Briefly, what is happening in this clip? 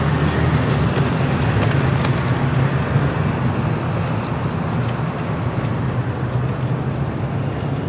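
City street traffic: cars passing.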